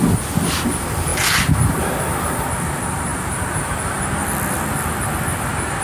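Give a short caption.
A modded .25 calibre AirForce Condor SS PCP air rifle firing a single shot, a sharp crack.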